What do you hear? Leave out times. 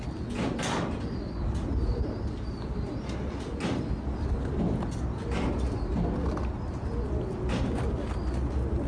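Domestic pigeons cooing repeatedly in a loft, low rolling calls, with a few sharp clicks in between.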